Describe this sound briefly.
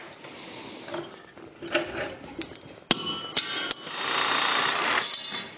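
Cordless reciprocating saw cutting through old carriage bolts between an iron strap and a wooden board.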